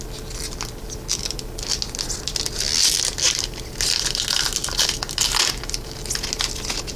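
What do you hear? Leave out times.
Foil wrapper of a Magic: The Gathering booster pack being crinkled and torn open by hand.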